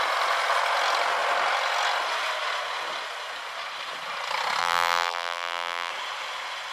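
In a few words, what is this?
tractor engine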